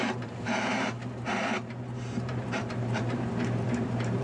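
Zenith System 3 TV's motor-driven channel tuner stepping through channels under remote control. Four short bursts of static hiss come from the set's speaker as it passes empty channels in the first two seconds. After that the tuner mechanism whirs with scattered clicks, over a steady low hum.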